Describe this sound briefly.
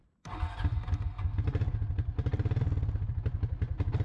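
Four-wheeler (ATV) engine starting: a brief first sound that fades out.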